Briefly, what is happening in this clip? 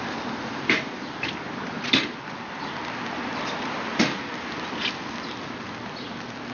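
City street ambience: a steady hiss of traffic on wet pavement that slowly grows louder.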